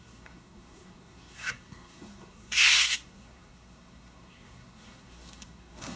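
A short scraping clatter of tools being handled about two and a half seconds in, then near the end a Craftsman fine-finish hand saw starts its first stroke into a trim board at the pencil line.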